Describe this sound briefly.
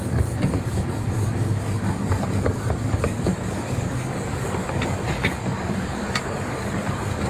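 Narrow-gauge steam train running, heard from an open passenger carriage: a steady rumble of the wheels on the track, with a few sharp clicks over the rail joints.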